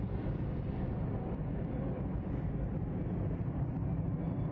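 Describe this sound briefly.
A group of military helicopters flying low past: loud, steady rotor and engine noise with a deep hum.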